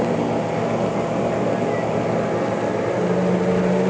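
Boat engine running at low speed with a steady hum that grows louder about three seconds in, as the boat draws nearer.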